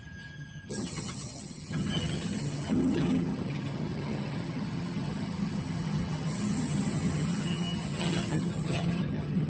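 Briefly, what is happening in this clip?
Ride inside a moving bus: the engine drones steadily, its pitch shifting as the bus changes speed.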